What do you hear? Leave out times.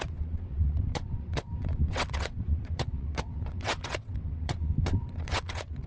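Nerf Rough Cut, a spring-powered pump-action dart blaster, being pump-primed and fired with its two-stage trigger over and over. The result is a run of many sharp plastic clacks and pops, one dart for each stage of the trigger pull.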